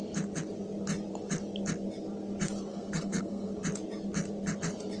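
Fingertip taps typing on a smartphone's touchscreen keyboard: a run of short, sharp clicks at an irregular rhythm of roughly four a second, over a steady low hum.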